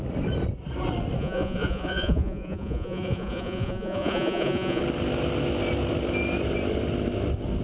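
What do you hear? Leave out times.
Capriolo Eclipse gondola swinging and turning at speed, with rushing air and ride noise heavy on the helmet camera and short squeaks from the gondola, which has not been greased.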